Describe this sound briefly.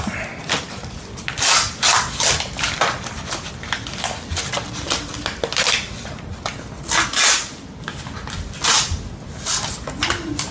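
Brown kraft-paper parcel wrapping crinkling and tearing as it is pulled open by hand, in irregular short crackles and rips.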